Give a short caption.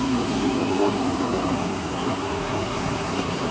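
Pickup truck's engine held at high revs as it drives hard across a wet field, the pitch dropping and climbing back a few times.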